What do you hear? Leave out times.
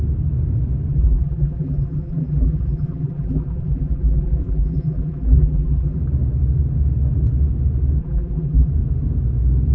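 Steady low rumble of a V/Line passenger train running at speed, heard from inside the carriage.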